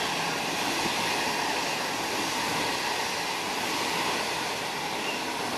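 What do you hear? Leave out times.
SS8 electric locomotive hauling 25T passenger coaches, passing a station platform at speed without stopping.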